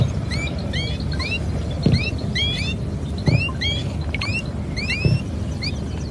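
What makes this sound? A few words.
finch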